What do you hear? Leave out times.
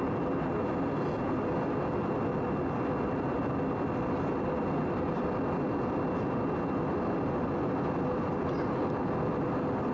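Airbus A320 in flight heard from inside the passenger cabin: a constant rush of engine and airflow noise, with a steady hum and a faint high whine running through it.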